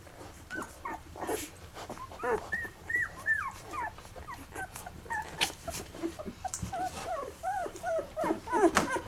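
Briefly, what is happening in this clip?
Eleven-day-old chocolate Labrador puppies squeaking and whimpering in many short, high little cries while nursing, with a few soft clicks among them.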